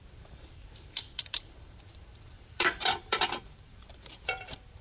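Small metal clicks and clinks of hand tools and bolt hardware being handled on a backhoe's hydraulic control valve bank while its last tie bolt is taken out. Three quick sharp clicks about a second in, a louder cluster of clatters near the middle, and one softer click later.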